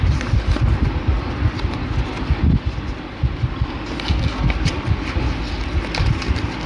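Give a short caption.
Yellow paper being folded and creased by hand, with small crinkles and crackles, under irregular low thumps and rubbing from a clip-on microphone brushing against clothing.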